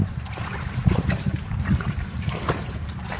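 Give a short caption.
Water being bailed from a shallow muddy pond with a plastic bucket: repeated scooping and splashing as bucketfuls are tossed out.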